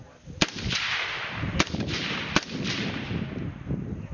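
Head Down Firearms suppressed MK18 5.56 mm carbine firing three single shots, each trailing off in echo. A rapid full-auto string begins at the very end.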